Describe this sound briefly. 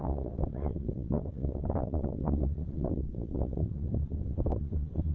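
Wind buffeting the microphone.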